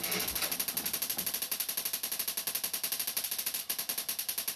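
Panasonic TX-32PD50 CRT television switched on and crackling in a rapid, even ticking, about ten ticks a second. The owner thinks a failed regulator circuit on the power supply board has let some voltages go too high.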